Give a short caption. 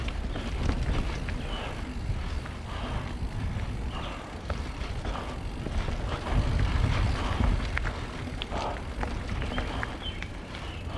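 Nukeproof Scout 290 hardtail mountain bike rolling down a dirt singletrack.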